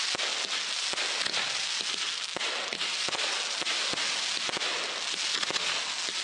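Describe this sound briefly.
Display fireworks going off.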